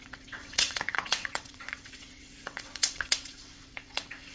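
Dehydrated pork skins crackling and popping in hot vegetable oil in an electric deep fryer as they puff up into pork rinds: irregular sharp crackles over a steady low hum.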